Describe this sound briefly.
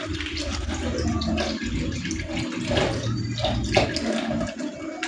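Milk being poured from a packet, a faint steady pour of liquid.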